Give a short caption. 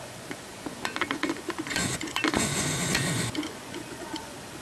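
Camera handling noise.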